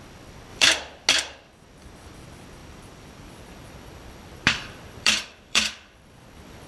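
Shotgun fired five times: two shots half a second apart, then a few seconds later three more in quick succession, the first of these three fainter.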